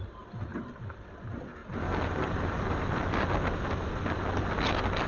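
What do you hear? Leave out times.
Bajaj Pulsar 220F single-cylinder motorcycle riding at low speed.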